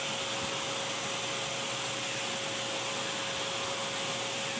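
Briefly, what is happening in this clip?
Dyson vacuum cleaner running steadily, its hose grooming tool drawn through a dog's fur.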